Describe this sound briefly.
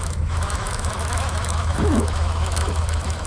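Baitcasting reel cranked steadily to retrieve a lure, over a steady low rumble.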